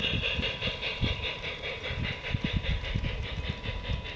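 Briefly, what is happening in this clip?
LGB G-scale model train running along garden-railway track.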